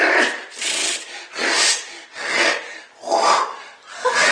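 A man's voice making a rhythmic series of harsh, rasping breath sounds into a microphone: six evenly spaced bursts, about one every three-quarters of a second, with no words.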